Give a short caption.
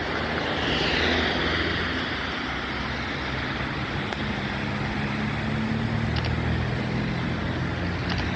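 Road traffic: a steady rumble of passing cars' engines and tyres on a city road.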